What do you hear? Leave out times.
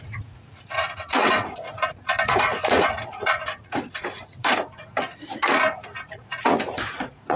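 Irregular clicks, rattles and clatter of wiring and small metal parts being pulled and handled while a CRT television is taken apart by hand.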